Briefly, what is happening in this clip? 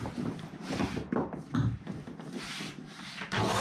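A few light clicks and handling rustles.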